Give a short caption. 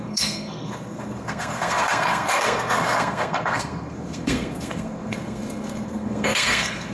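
Loose pieces of scrap steel clattering and clinking against metal in several bursts.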